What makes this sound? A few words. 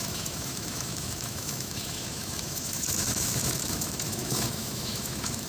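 crickets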